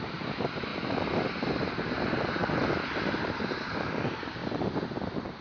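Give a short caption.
Highway traffic passing below.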